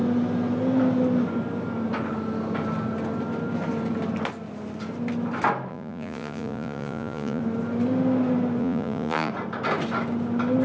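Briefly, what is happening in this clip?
2003 John Deere 230 LC excavator running under hydraulic load, heard from inside the cab; its diesel engine note rises and dips in pitch as the boom and bucket work.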